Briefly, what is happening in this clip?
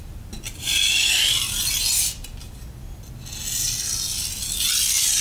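Knife blade being stroked across a wet Naniwa Professional (Chosera) 600-grit whetstone, a gritty rasp with each pass.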